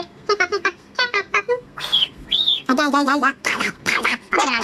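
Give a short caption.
A man making silly wordless noises with his voice.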